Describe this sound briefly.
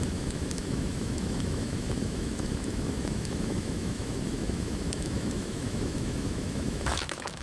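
Wood campfire burning close up.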